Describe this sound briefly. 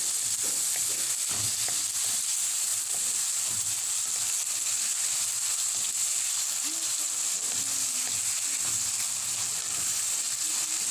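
Raw chicken pieces sizzling steadily in hot oil in a wok with sautéed onion, tomato, garlic and ginger, stirred with a wooden spatula that clicks and scrapes against the pan.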